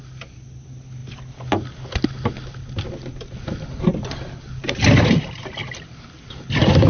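Handling noises in a small boat as a caught bream is put into a container. Scattered clicks and knocks come first, then two loud rustling, scraping bursts: a short one past the middle and a longer one near the end.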